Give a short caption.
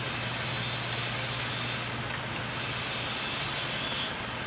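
A steady machine drone with a constant low hum, unchanging throughout.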